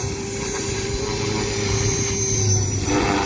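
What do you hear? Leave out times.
Radio-controlled model helicopter in flight: a steady, even-pitched whine from its motor and rotor over a low rumble.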